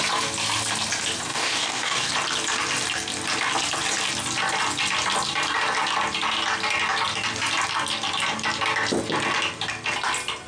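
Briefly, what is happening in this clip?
Chicken pieces in a flour and potato-starch coating deep-frying in a pot of hot oil: a dense, steady crackle and sizzle of bubbling oil.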